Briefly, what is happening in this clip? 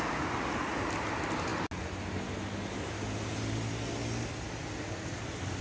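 Road traffic on a city street: a steady rush of car tyres and engines.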